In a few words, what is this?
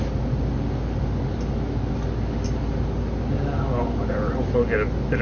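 chainsaw parts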